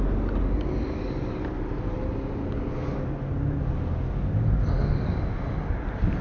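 Wind rumble on the microphone and road noise while riding a Lectric XP electric bike on pavement. There is a gust at the start and a faint motor whine in places.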